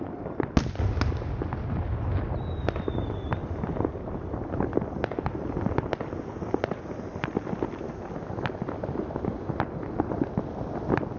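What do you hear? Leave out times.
Fireworks going off over a city: a dense, continuous crackle of many bangs.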